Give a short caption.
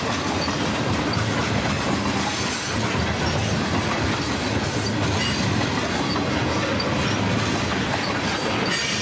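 Freight train tank cars rolling past close by: a steady rumble and rattle of steel wheels on the rails, with frequent clacks as the wheels pass over the track.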